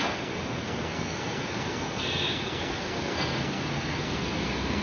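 Steady low rumbling noise with a short knock right at the start.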